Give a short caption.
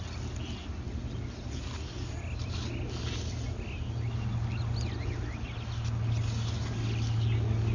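Outdoor ambience: small birds chirping again and again over a steady low hum.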